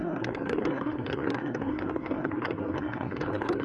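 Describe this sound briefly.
Wind rushing over the microphone of a camera on a moving bicycle, with frequent clicks and knocks as the bike rattles over a rough dirt road.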